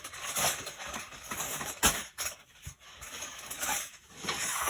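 Plastic packaging rustling and objects being handled on a tabletop, with a couple of short soft knocks about one and a half seconds in.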